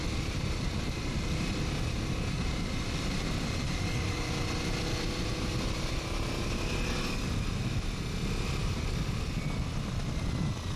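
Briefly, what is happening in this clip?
KTM 950 Adventure's V-twin engine running as the bike rolls at low speed, revs rising and falling with the throttle.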